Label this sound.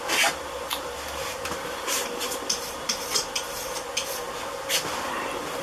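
spatula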